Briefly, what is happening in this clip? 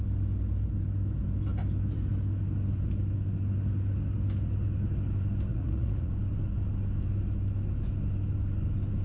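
Rhaetian Railway ABe 8/12 electric multiple unit running steadily along the track, heard from the cab as an even low rumble with a few faint clicks.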